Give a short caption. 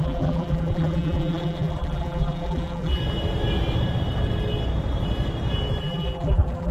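Vehicle horns honking again and again in stopped traffic.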